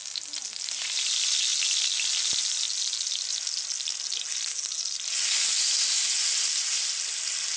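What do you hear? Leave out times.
Watermelon pieces deep-frying in hot oil: a steady sizzling crackle that swells louder in a few spells, with a few sharp pops.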